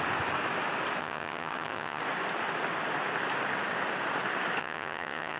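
Heavy rain pouring down onto open water, a steady even hiss.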